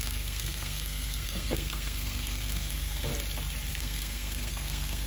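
Eggs and rice frying in oil in a frying pan: a steady sizzle, with a few faint knocks.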